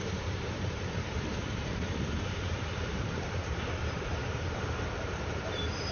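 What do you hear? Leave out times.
A GEA-class diesel-electric locomotive's engine runs with a steady low drone as it draws a passenger train slowly into the platform and comes to a stop.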